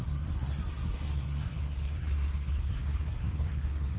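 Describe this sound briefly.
The 2005 Valtra T150's 6.6-litre six-cylinder diesel engine idling steadily, a deep even drone.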